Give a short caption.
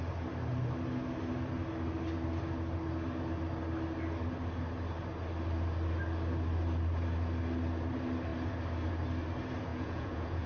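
Schindler 3300 AP machine-room-less elevator car travelling up several floors.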